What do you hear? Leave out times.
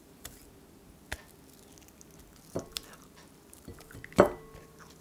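Chopped onion, garlic cloves and spoonfuls of ground spice dropping into a glass mixing bowl, and a measuring spoon knocking against its rim. The result is a series of separate sharp clinks and knocks, a few with a short glassy ring, spaced by quiet stretches.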